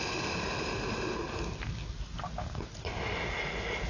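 A woman's long, soft exhale while holding a yoga pose, fading out over the first second and a half. A few faint clicks and quiet breathing follow.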